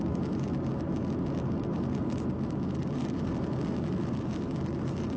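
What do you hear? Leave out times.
Steady cabin drone of a Boeing 737-800 in flight, heard from a window seat over the wing: engine and airflow noise, deep and even, with a faint steady hum on top.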